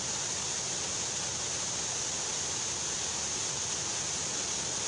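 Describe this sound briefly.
Waterfall in flood, a wide, heavy sheet of muddy water crashing into the pool below: a loud, steady rush that never lets up.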